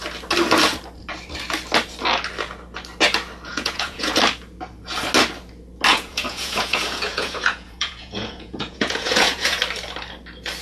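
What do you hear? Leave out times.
Hard plastic Play-Doh tools being pulled out of a cardboard box insert and set down.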